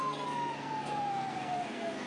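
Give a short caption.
A siren wailing: one tone held high.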